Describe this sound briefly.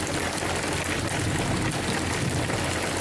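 Steady rain falling, a dense even hiss speckled with many small drop ticks.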